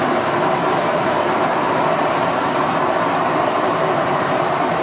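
Southern Railway Maunsell Q class 0-6-0 steam locomotive No. 30541, standing still and letting off steam: a loud, steady hiss.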